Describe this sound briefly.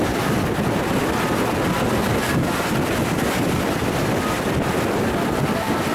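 Wind buffeting the microphone over the steady wash of small sea waves, an even, unbroken noise.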